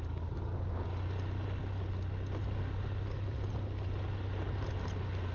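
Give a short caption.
Motorcycle engine running under load on a dirt trail.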